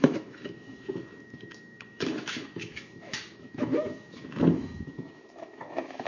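Corrugated cardboard figure box being handled and opened by hand: scattered scrapes, rustles and light knocks of cardboard as the inner box slides out of its sleeve.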